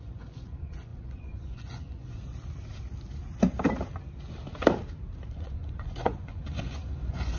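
Rubbish being rummaged through by hand: tarpaulin and debris rustling, with a few sharp knocks and clatters, two of them loudest about halfway through and one more shortly after.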